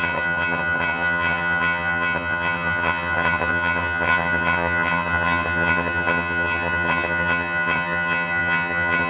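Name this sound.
crossing bell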